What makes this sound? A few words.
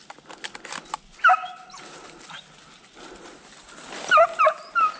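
hound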